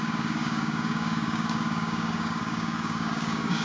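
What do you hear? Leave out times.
Steady drone of an engine running at a constant speed, unchanging in pitch, with a few faint ticks over it.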